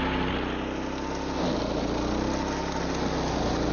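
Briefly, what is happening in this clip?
Small petrol engine of a wing mower (levee mower) running steadily while mowing grass.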